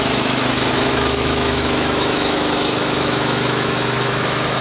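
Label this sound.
generator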